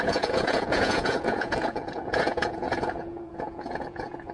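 Excavator bucket teeth ripping into a shale bank: loud crunching, scraping and clattering of breaking shale slabs, starting suddenly and easing off after about three seconds. The machine's steady hum runs underneath.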